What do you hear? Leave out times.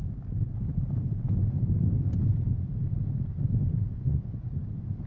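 Wind buffeting an outdoor microphone: a low, gusting rumble that rises and falls.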